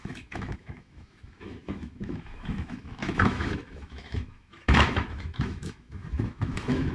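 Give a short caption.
Cardboard box and its packaging being handled: irregular scraping, rustling and knocks.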